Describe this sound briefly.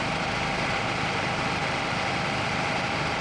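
A heavy engine running steadily at idle, holding the same pitch and level throughout.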